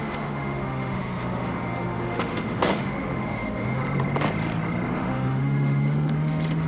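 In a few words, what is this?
vehicle engine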